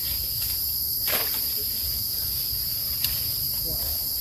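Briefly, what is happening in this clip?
Steady, high-pitched chorus of jungle insects, with scattered soft clicks and knocks throughout.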